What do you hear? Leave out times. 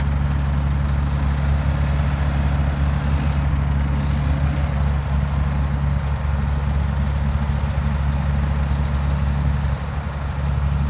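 Scania G 480 hooklift truck's inline-six diesel engine running steadily at low revs as the truck pulls slowly away, with a few faint clicks over it.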